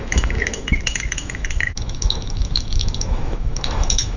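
Stirring rod clinking and scraping against the inside of a small glass beaker in a rapid, uneven run of light ticks, mixing a solubilizer and sweet orange oil blend into water.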